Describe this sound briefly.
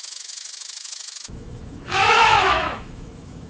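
A string of separate animal sounds.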